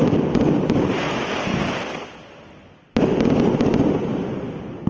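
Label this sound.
fireworks cake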